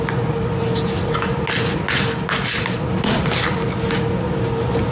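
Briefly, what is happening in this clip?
Plastic bench scraper tapping and scraping on a granite countertop, with hands working soft bread dough as it is cut in two and rounded into balls: scattered clicks and soft taps, busier in stretches, with a few sharper knocks. A faint steady hum runs underneath.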